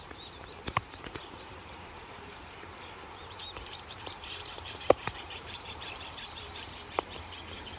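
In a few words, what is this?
bird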